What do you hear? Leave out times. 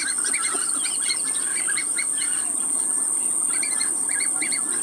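Birds chirping over a steady high-pitched whine.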